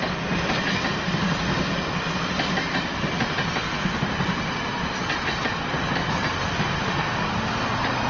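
Canadian Pacific heavyweight passenger and business cars rolling past: a steady rumble of steel wheels on rail with light rail clicks.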